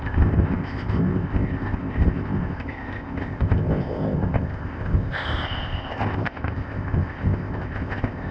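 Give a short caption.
Wind buffeting the microphone of a camera on a mountain bike as it rides a rough dirt track, with the bike rattling and knocking over the bumps.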